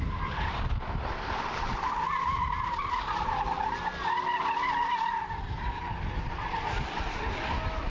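Tires squealing as a Ford Mustang convertible spins donuts on asphalt. The wavering squeal sets in about half a second in and carries on over a low rumble of engine and exhaust.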